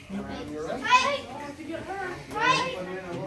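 Children shouting short, high-pitched 'hey!' kiai several times as they strike while sparring.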